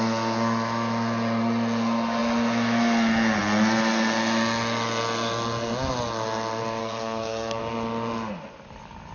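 Quarter-scale RC jet boat's 30cc Zenoah two-stroke petrol engine running at high revs. Its pitch dips briefly twice, about three and a half and six seconds in, then the revs fall away and it goes much quieter near the end.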